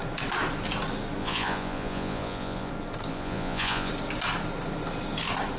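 Computer keyboard keystrokes: several short clicks at uneven intervals, a few in quick pairs, over a faint steady hum.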